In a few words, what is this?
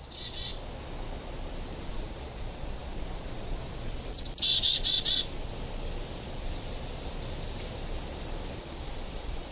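bird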